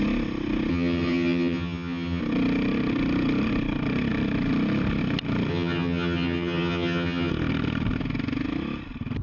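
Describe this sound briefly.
Dirt bike engines: a motorcycle running close to the microphone with other trail bikes heard on the hill.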